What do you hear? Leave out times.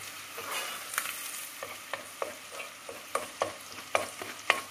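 Wooden spoon stirring onion, green pepper and tomato and pepper paste as they fry in oil in a pot.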